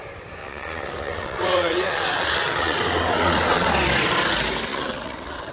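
Piston engine and propeller of a Fokker D.XXI fighter making a low fly-by: the sound grows louder, is loudest through the middle, then eases off as the aircraft passes.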